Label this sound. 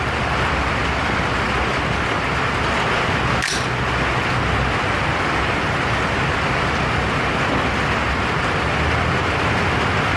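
rifle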